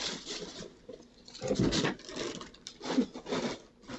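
Thin plastic shopping bag rustling and crinkling as it is handled, in about three irregular bursts.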